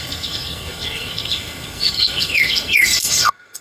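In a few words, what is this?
bird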